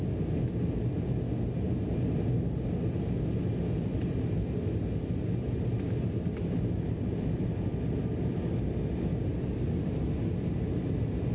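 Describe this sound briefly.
Steady low rumble inside the cabin of an Embraer 175, from its GE CF34-8E turbofan engines and the airflow over the fuselage during the climb after takeoff.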